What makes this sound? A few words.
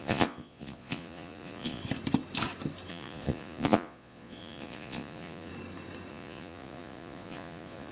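multi-tool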